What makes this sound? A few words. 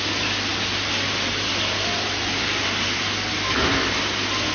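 machine hum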